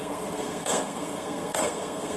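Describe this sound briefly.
Hand hammer forging steel on an anvil.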